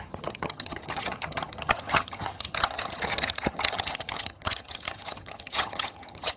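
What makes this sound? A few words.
plastic wrapper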